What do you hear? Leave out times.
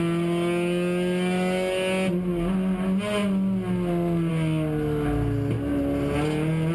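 A Kia one-make race car's engine heard from inside the cabin at racing speed. Its note climbs and falls with throttle and braking, with several sudden steps in pitch at the gear changes.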